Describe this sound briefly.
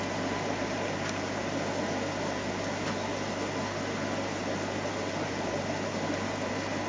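Aquarium filter or pump running: a steady mains hum with a constant watery bubbling and a thin, steady whine.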